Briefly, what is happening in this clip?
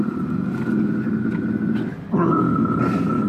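A man's deep guttural growl vocals in extreme-metal style.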